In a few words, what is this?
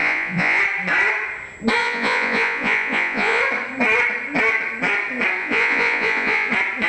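duck call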